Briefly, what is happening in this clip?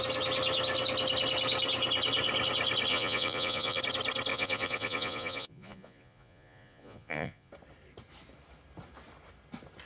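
Milling machine spindle running a countersink cutter into the bolt holes of a welded steel transmission adapter plate: a steady machine hum under a wavering higher cutting whine.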